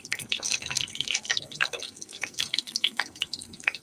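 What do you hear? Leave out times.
Battered eggplant-and-potato chops deep-frying in hot oil: a steady sizzle thick with rapid crackling and popping.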